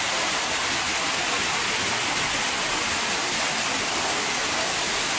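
Steady rush of a river cascading over rocks: an even, unbroken hiss of falling water.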